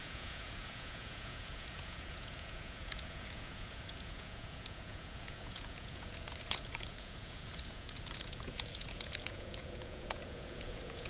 equipment used: Olympus LS-10 w/ contact mic and aluminum foil
A recording of a wet snow falling on a second storey balcony.